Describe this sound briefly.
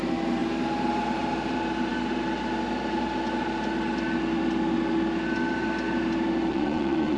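Manitou telehandler's diesel engine running, heard from inside the cab.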